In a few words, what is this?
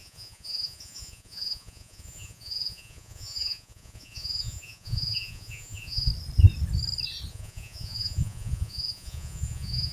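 insect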